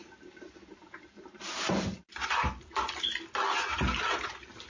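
A spoon stirring raw mince, chana dal and spices into water in an aluminium pot: liquid sloshing and splashing in noisy spells from about one and a half seconds in, with a couple of dull knocks.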